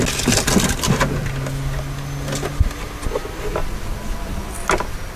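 Rummaging: scattered light clicks and knocks of objects being handled, the sharpest about five seconds in. A faint steady low hum runs for about a second in the middle and stops on a knock.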